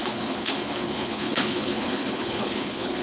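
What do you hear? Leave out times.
Cooling fans of a wooden CNC power-supply enclosure running.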